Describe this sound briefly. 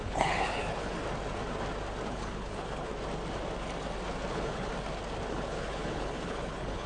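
Steady rain drumming on the Toyota Tundra's roof and windshield, heard from inside the cab.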